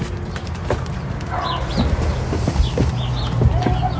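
Small birds chirping in short repeated calls over a steady low rumble, with a few knocks and taps in the second half.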